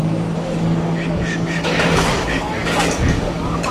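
Hire cruiser's motor running with a steady hum that stops about three seconds in, with a burst of rushing noise shortly before it stops.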